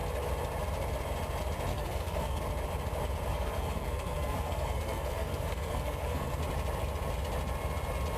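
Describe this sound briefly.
CSX freight train's diesel locomotives passing slowly: a steady, loud rumble of engines and wheels on rail.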